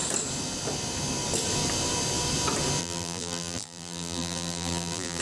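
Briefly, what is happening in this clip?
Pneumatic handling-station machinery on a Festo modular processing system: a steady mechanical running noise with several sharp clicks and knocks as the gantry's gripper cylinder lifts and moves.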